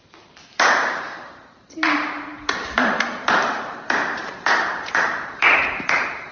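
A person clapping their hands, slowly at first and then steadily about twice a second, each clap ringing out in a short echo.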